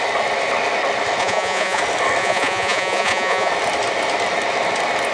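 O-gauge model train running on three-rail track: a steady mechanical clatter of metal wheels and geared motors, with faint rail clicks near the end.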